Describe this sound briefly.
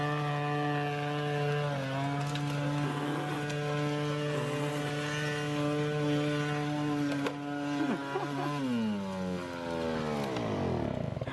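Small moped scooter engine running hard off-road, held at a steady high-revving note, with a few sharp knocks.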